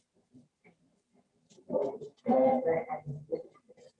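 A short burst of a person's voice about two seconds in, pitched and without clear words, lasting about two seconds.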